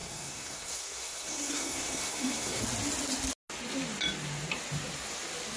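Lamb skewers sizzling on foil over a barbecue grill. About two-thirds of the way through, a sharp metallic pop as an aluminium beer can's pull tab is cracked open, then a smaller click.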